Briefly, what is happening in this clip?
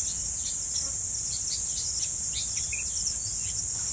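Forest insects keeping up a steady high-pitched drone.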